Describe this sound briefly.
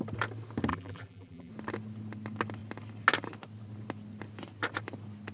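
Scattered clicks and taps from a RAM Tough-Claw clamp being fitted and tightened onto a vehicle seat rail.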